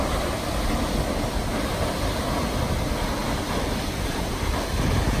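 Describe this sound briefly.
A large waterfall crashing into its pool close by: a steady rush of falling water and spray with a deep rumble underneath.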